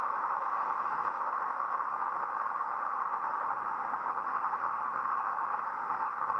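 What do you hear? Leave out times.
Steady underwater noise picked up by a submerged camera.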